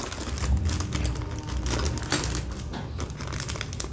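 Clear plastic packets crinkling as bangles packed in them are handled and pulled out of a box.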